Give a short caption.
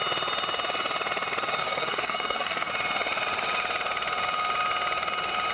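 Aérospatiale Gazelle helicopter hovering: the steady whine of its turboshaft engine and fenestron tail rotor, several high tones at once, over the fast beat of the main rotor.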